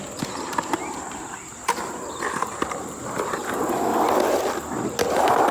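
Skateboard wheels rolling on a concrete skatepark surface, the rumble building and getting louder in the second half as the board comes closer. Two sharp clacks stand out over it, one about one and a half seconds in and one near the end.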